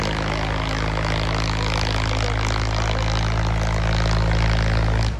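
Diesel tractor engine running loudly at a steady pitch, its drone unchanged until it cuts off suddenly near the end.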